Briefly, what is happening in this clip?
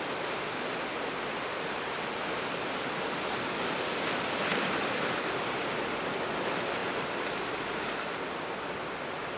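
Steady rushing noise of wind and waves, swelling a little now and then.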